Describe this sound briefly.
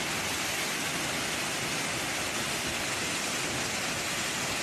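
Steady, loud rush of Changey Falls, a waterfall dropping about 150 m and crashing into its plunge pool.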